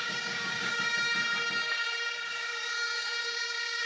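Rally crowd blowing horns: several steady, held horn tones sounding together over crowd noise, in reaction to the speech.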